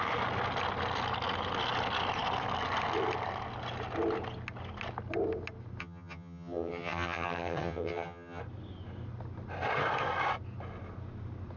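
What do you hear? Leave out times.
Battery-powered Trackmaster toy train running on plastic track.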